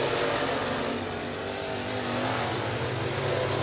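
A pack of dirt-track race cars running hard around the oval, several engines overlapping. The sound eases slightly partway through, then swells again as the cars come through the near turn.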